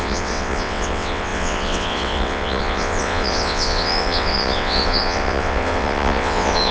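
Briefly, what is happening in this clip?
Steam locomotive working a goods train as it approaches, a steady rumble of exhaust and rolling wheels, with birds chirping over it.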